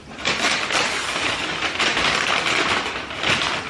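Paper takeaway bag rustling and crinkling as a hand rummages through it, starting about half a second in.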